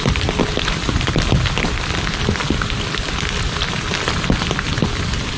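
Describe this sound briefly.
Light rain falling into a shallow puddle and onto wet leaves: single drops plink clearly over a steady patter.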